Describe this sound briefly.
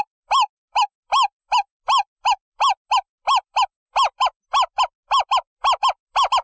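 Owlet calling.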